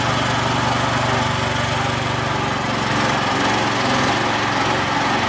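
A boat's motor running steadily at speed, loud and close, heard from aboard the boat. It cuts off suddenly near the end.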